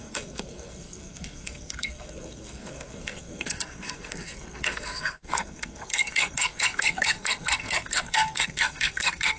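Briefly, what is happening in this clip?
Eggs being cracked with a knife blade into a bowl, a few scattered taps and clicks.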